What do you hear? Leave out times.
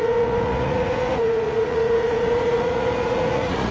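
600cc supersport motorcycle engine at race pace, heard from an onboard camera.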